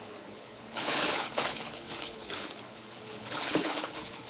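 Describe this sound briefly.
Upright bagless vacuum cleaner running on carpet, sucking up scattered small hard bits, with a dense rattling clatter of pieces over the motor's hum and hiss. The clatter swells and eases as the head passes through thicker patches.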